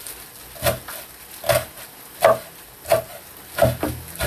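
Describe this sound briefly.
Kitchen knife chopping kimchi on a wooden cutting board.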